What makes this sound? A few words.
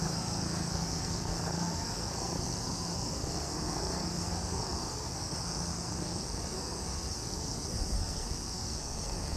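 insects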